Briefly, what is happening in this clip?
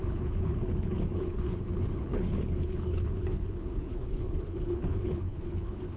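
Steady wind and road rumble on the microphone of a bicycle-mounted action camera while riding, with a steady hum.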